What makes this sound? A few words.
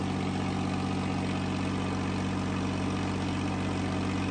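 tractor engine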